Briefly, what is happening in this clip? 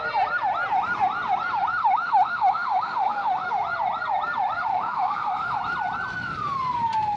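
Fire engine sirens.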